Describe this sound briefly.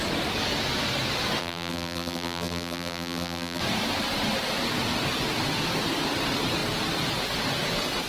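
Waterfall heard from close up behind its falling curtain of water: a steady, even rush of water pouring onto a rocky pool.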